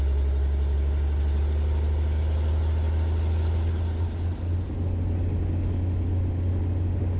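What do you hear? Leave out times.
1941 Chevrolet truck driving down the road.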